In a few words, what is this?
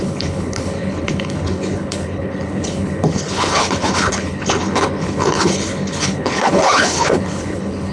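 balloons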